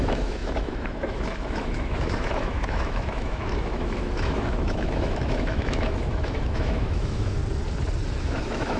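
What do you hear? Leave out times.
Mountain bike riding down a rocky trail: wind rumbling on the camera microphone, with a constant rattle and clatter of tyres and bike over the ground.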